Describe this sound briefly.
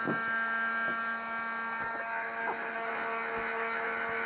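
Electric heat gun running, a steady whir of its fan motor and blowing air.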